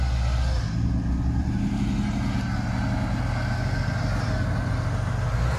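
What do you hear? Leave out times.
Off-road 4x4 truck engine running at low speed, its note shifting up and down a few times with the throttle.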